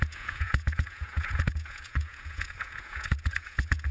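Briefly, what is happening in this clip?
Downhill mountain bike ridden fast over a rough dirt trail, heard from a helmet-mounted camera.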